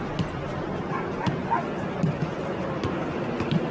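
A football being headed back and forth between two players: a short thud each time it hits a head, five in all, about one every three quarters of a second, over steady background noise.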